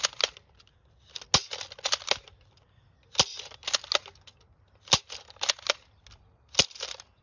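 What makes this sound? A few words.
toy dart blaster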